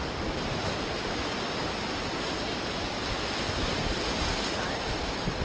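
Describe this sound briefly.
Whitewater rapids rushing all around a raft as it runs through them.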